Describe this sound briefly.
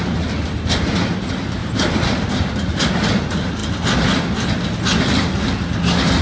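Container freight train rolling past: the wheels of its container flat wagons click and clatter over rail joints above a steady rumble.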